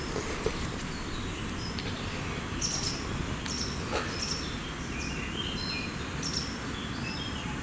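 Outdoor ambience: a steady low background hum with scattered short, high bird chirps.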